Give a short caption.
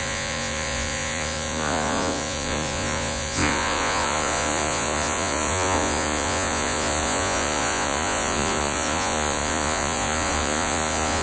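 Peddinghaus ABCM1250 beam coper running with a steady hum.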